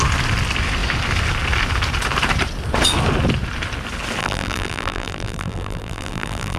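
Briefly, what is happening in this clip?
Intense Tracer enduro mountain bike descending a wet, rocky trail: tyres rolling over rock and roots.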